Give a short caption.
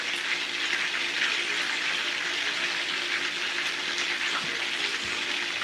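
Chicken pieces frying in a skillet: a steady sizzle with fine crackles throughout.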